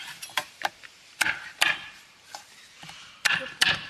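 Kitchen knife chopping Hawaiian sweet potatoes on a wood-and-resin cutting board: about eight sharp knocks of the blade striking the board, at uneven intervals.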